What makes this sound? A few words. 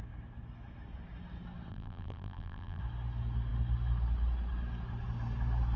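vehicle engine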